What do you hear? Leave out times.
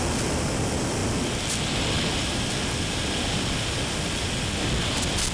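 Loud hiss of static from an analog FPV radio link, cutting out abruptly several times.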